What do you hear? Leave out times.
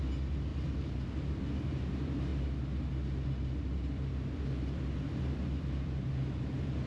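Ferry engines running steadily at cruising speed, a constant low drone, under the rush of water churned up in the wake behind the stern.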